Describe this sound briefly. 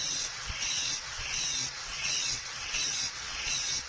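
Electric angle grinder with an abrasive disc grinding the steel of a leaf-spring kukri blade.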